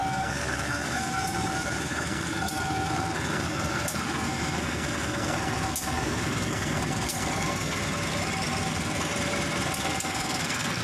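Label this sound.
level crossing alarm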